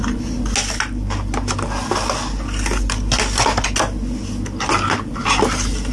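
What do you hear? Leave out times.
Clear plastic blister packaging of a toy kitchen set crinkling and crackling as it is handled and pulled open, with many sharp clicks of small plastic toy pieces.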